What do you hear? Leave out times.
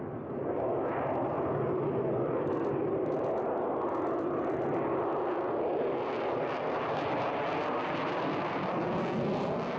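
Sukhoi Su-57 fighter's twin jet engines, loud and continuous through a display manoeuvre, the pitch slowly sweeping up and down as it turns.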